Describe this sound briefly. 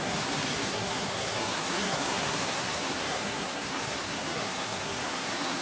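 Gulf of Mexico surf breaking and washing up the beach.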